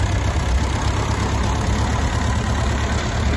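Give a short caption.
Ferguson TEF20 tractor's four-cylinder diesel engine running steadily, with small rises and falls in loudness.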